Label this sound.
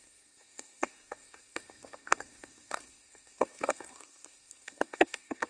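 tapping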